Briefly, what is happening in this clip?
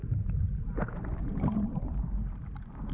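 Water heard through a submerged action camera's microphone.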